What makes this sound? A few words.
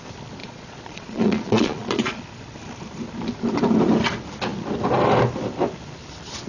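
cat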